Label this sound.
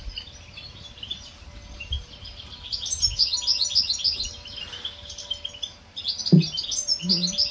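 bird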